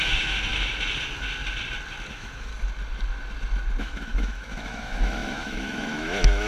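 Dirt bike engine running as the bike rides a dirt track, with wind buffeting the microphone. About six seconds in, the engine revs up and there is a sharp knock.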